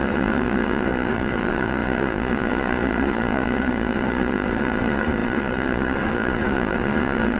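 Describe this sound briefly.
Newag 14WE electric multiple unit running at speed, heard from inside the passenger car: a steady rumble of wheels and running gear under a hum of several held tones.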